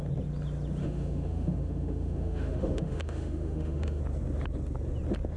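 An engine idling with a steady low rumble, dropping away near the end, with light footsteps and knocks on a floating dock.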